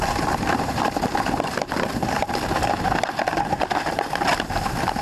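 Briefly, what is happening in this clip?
Snowboard running fast over packed snow, a steady rushing scrape with wind buffeting the action camera's microphone, and a faint steady tone underneath.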